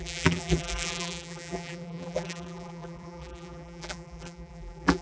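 Shrink-wrapped trading-card boxes being handled on a table: scattered light knocks and clicks, with a short rustle about half a second in and the sharpest knock about four and a half seconds in.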